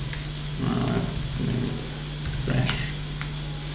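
A man's short wordless murmurs or hums, three in all, with a few light laptop-keyboard clicks as a search word is typed, over a steady low hum.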